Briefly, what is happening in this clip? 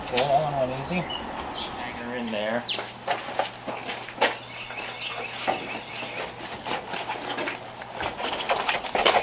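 Hand-tool work on car door panels.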